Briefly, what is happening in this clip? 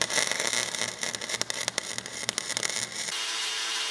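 Square steel tubing knocking and clanking on a steel workbench as the pieces are laid out.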